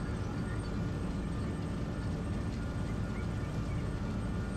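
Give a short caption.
Tractor-drawn row-crop planter at work, planting soybeans into wheat stubble: a steady, unbroken mechanical running noise of the row units and tractor, with a faint steady hum.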